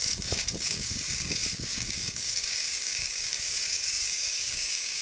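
Electric welding arc crackling and sizzling steadily as a bead is run along a metal plate.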